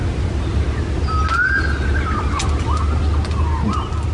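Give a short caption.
Bird calls.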